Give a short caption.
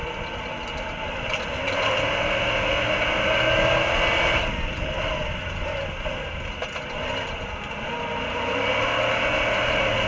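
Stadium Super Truck V8 engines running hard at race speed, heard from on board, the engine pitch rising and falling with throttle and gear changes over road and wind noise.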